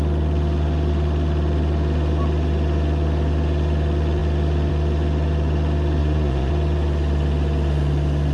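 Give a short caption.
Mini excavator engine running steadily, its note shifting briefly a few times.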